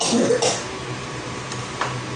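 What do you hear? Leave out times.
Irregular small clicks, taps and light rattles of a roller blind's plastic tube, fittings and bead chain being handled, with short bursts of rustling.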